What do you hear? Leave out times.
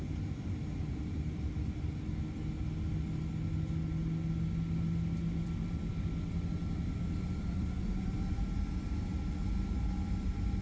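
Cabin noise of a Boeing 737-900ER's CFM56-7B jet engines heard from a window seat by the wing: a steady low rumble.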